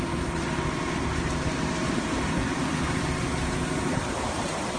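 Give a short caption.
Motorboat engine running with water rushing and splashing past the hull.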